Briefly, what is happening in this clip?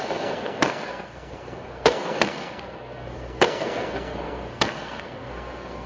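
Consumer 200-gram fireworks cake (Dominator Silken Sky) firing its shots in sequence.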